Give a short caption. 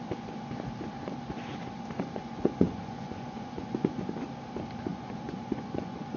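Knee hockey stick blade tapping a small ball back and forth on carpet in quick, irregular stickhandling strokes.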